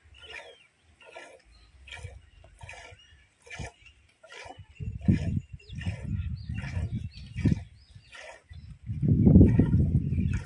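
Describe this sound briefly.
Hand-milking a cow.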